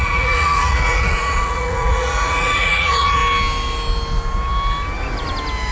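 OMPHobby T720 micro RC plane's electric motor and propeller whining in flight, a steady high tone. Its pitch rises a little at the start and drops away about five seconds in.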